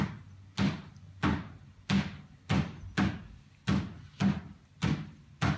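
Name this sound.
footsteps on treadmill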